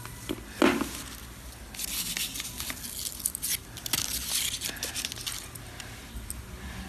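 A sharp knock about a second in, then short splashy rustles as a slip-bobber float with its split-shot sinker and hook drops into a shallow tub of water.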